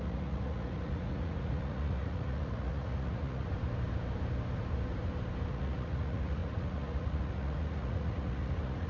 I recorded my air conditioner sound recently. It's one of those thermostat style ones, not the window attachment one. This was recorded right on the vent taking in air as well.
Setup:
Zoom H1 (for stereo sounds)
Rode Videomic NTG (for mono sounds)
ac, air-conditioner, air-conditioning, hum, noise, ventilator